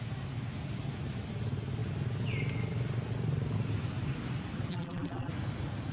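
Steady low outdoor rumble, with two short high chirps that fall in pitch and then level off, about four seconds apart.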